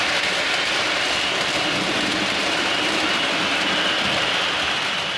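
Model railway train running along the layout's track, a steady rushing rumble of wheels and motor that fades out in the last second.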